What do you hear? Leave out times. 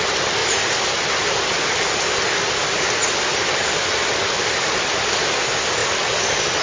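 Steady rush of a shallow rocky forest stream, with a few faint high chirps here and there.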